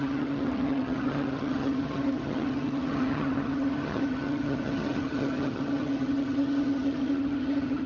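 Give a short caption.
Jet airliner engines running at an airport.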